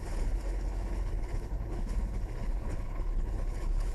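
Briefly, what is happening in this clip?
Mini excavator's diesel engine running hard, heard inside the cab, with the hydraulic breaker on the arm hammering concrete in rapid, continuous blows.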